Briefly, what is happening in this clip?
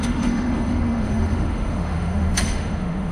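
Steady low rumble and drone of riding and traffic noise, with a few sharp clicks along the way.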